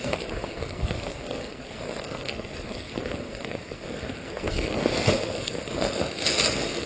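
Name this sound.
footsteps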